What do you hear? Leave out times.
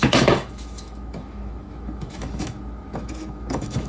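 Wooden bottom bars of beehive frames being set by hand onto the frame end bars in a wooden assembly jig, wood knocking and clacking on wood. Scattered light knocks.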